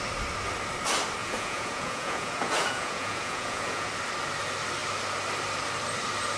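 Steady mechanical drone of a running Ferris wheel's drive machinery, with a low hum under it. Two short hisses cut through it a second or so apart.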